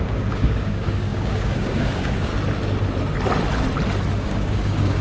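Motor boat under way: the engine hums steadily beneath wind and water rushing past the hull.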